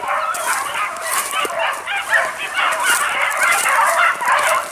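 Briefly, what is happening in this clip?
A pack of beagles in full cry, many hounds baying at once as they run a scent line on a chase.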